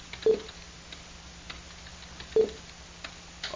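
Two short dull knocks about two seconds apart and a few faint clicks near the end, over a steady low hum: keystrokes on a computer keyboard while typing.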